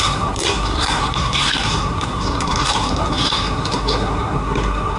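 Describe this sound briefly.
Close-miked chewing of crispy deep-fried pork knuckle: irregular sharp crackling crunches of the fried skin as it is bitten and chewed, bunched in clusters.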